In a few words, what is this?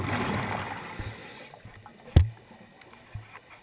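scuba bubbles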